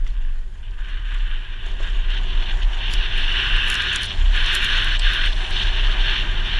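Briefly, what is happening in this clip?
Downhill mountain bike ridden fast down a dirt forest trail, heard from a helmet-mounted camera: wind buffeting the microphone and tyres rushing over dirt and leaf litter, with a couple of sharp knocks from the bike hitting bumps.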